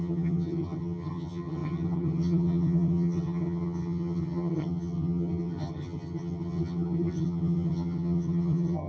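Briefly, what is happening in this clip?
Cummins Westport ISL G natural-gas engine and drivetrain of a New Flyer XN40 transit bus running under way, heard from inside the rear of the cabin: a steady low drone that swells and eases several times.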